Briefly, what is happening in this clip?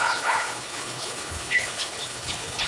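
Red-whiskered bulbuls calling faintly: a few short chirpy notes.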